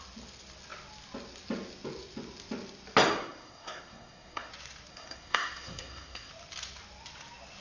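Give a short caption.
Metal spoon and spatula clicking and scraping against a frying pan and metal plate while a chapati cooks, in scattered separate knocks.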